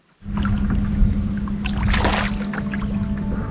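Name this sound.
splash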